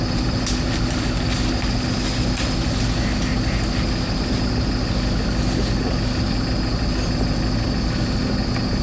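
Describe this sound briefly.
A vehicle engine idling steadily, an even low hum with a steady high whine above it.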